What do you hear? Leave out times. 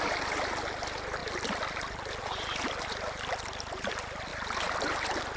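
Shallow stream water rushing and rippling, with small splashes from a hooked brown trout thrashing at the surface.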